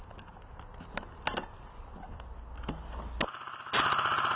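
An airsoft gun firing a rapid full-auto burst: a fast, even rattle lasting just over a second near the end. Before it come a few scattered sharp clicks.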